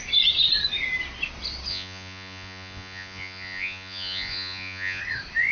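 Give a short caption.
Birds singing.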